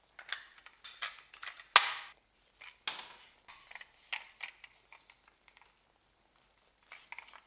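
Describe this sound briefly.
Handling sounds of a small model car being taken apart: scattered light clicks and scrapes of plastic and metal parts, and a small screwdriver turning screws in the baseplate with two short runs of quick, even ticking.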